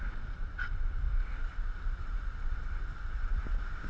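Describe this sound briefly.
Wind buffeting the microphone of a GoPro worn on a greyhound's harness as she moves, a steady low rumble broken by several short knocks from the camera and harness jostling.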